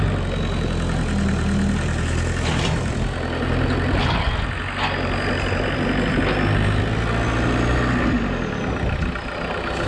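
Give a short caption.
Engine of a homemade 4x4 tractor running while it drives, its pitch climbing and dropping several times as the throttle changes. A thin high whine rises and falls over it.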